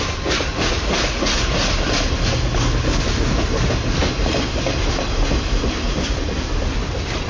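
Loaded freight flatcars rolling past, their steel wheels clicking over the rail joints about three times a second over a steady low rumble.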